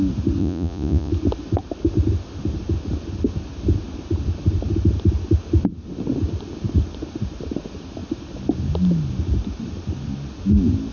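Underwater sound picked up by a submerged camera: a low rumble and thumping with scattered clicks and knocks, a few short wavering tones near the start and again toward the end, and one sharp click with a brief dropout about midway.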